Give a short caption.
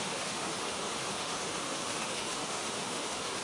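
Steady rain falling on tree leaves: an even hiss of rain with many small drop ticks, unchanging throughout.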